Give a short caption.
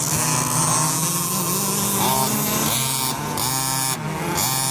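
Several 1/5-scale petrol RC cars of the HPI Baja kind racing on a dirt track. Their small two-stroke engines rev up and down in overlapping whines, with brief drops as throttles are lifted.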